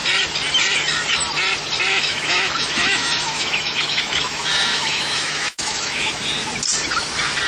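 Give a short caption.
American avocets calling.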